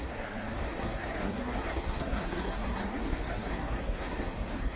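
Mixed freight train of boxcars and tank cars rolling past: a steady rumble of steel wheels on the rails, with a few clicks as wheelsets cross rail joints.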